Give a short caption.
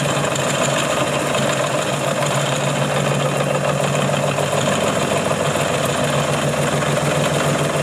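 A 200 W treadmill DC motor driving a 12 mm three-flute HSS end mill through the Myford milling attachment, milling hard steel bar on the lathe with a steady machining sound.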